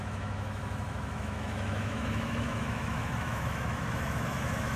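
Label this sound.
freight train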